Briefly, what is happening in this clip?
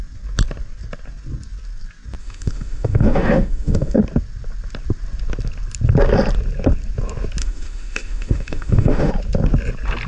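Muffled underwater water movement on a submerged camera: irregular low rumbling surges and gurgles, with a few faint sharp clicks.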